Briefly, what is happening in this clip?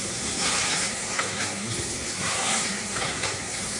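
Packaging-line machine with a Delta servo-driven cartesian pick-and-place gantry running through its cycle: a steady mechanical hum and hiss.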